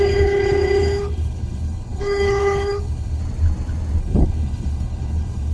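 Locomotive horn blowing as a warning to a dog on the track: a long blast that stops about a second in, then a short second blast, over the steady low rumble of the moving train heard from the cab. A single thump follows about four seconds in.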